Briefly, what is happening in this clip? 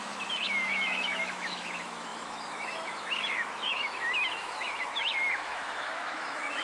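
Small birds chirping and twittering, many short overlapping calls over a faint outdoor hiss.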